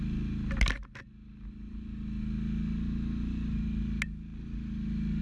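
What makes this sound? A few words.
ATV engine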